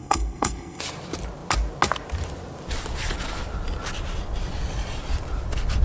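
Several sharp hatchet chops into green wood as a stick's point is shaped, within the first two seconds. Then a knife shaving a stick, faint scraping over a low rustle.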